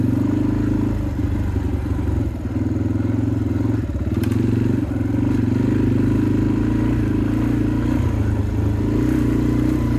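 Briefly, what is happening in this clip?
Motorcycle engine running steadily while riding a dirt trail.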